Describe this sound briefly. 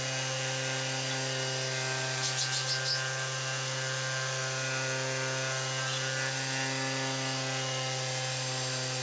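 Electric orbital sander with a round pad running steadily while sanding a wooden panel patched with wood filler, a constant motor hum with the rasp of sandpaper on wood.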